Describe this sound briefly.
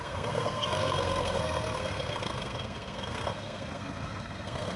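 Diesel tractor engines running steadily under load: a Sonalika DI 750 III hauls a loaded sand trolley through soft, rutted sand, with a Powertrac tractor running close behind.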